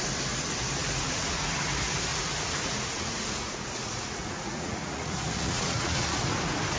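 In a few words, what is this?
car wash water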